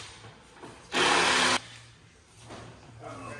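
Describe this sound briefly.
Handling noise from the large lid of a shipping crate being lifted off and moved.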